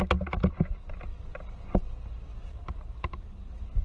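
Sharp knocks and clatter of footsteps and handling on the deck of a tourist submarine, a quick cluster in the first second and then single knocks, over a steady low rumble.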